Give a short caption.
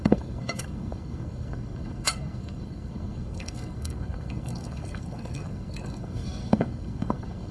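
A spoon stirring in a metal basin, giving scattered sharp clinks and knocks against the basin and crockery.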